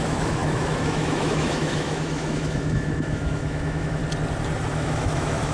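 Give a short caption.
A steady, low engine drone with a continuous hum, over an even wash of outdoor noise.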